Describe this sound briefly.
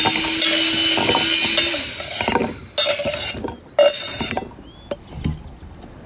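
Bell peppers and a kitchen knife handled in enamel bowls on a wooden table: a string of separate sharp knocks and clinks.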